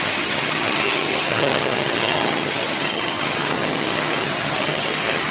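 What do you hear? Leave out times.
Steady mechanical din of a row of CNC machines with automatic gantry loaders running, with low motor hums that come and go.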